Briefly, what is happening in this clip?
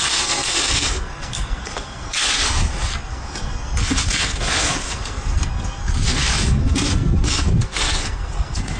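Bricklaying work: a steel trowel scraping and working mortar on a spot board, with a run of short scrapes and sharp taps and clicks of the trowel against mortar and brick.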